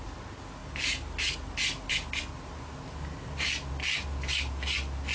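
A hard pastel stick scratching in short quick strokes across sanded Fisher 400 pastel paper as light fur lines are laid over darker colour. There are about five strokes, a short pause, then about six more.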